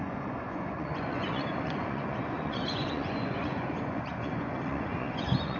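Steady outdoor background noise with a few faint bird chirps, about a second in, around three seconds and again near the end.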